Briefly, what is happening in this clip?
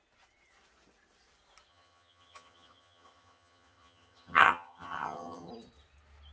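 Whippet puppy barking.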